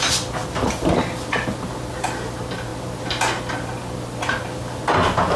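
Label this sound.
household clatter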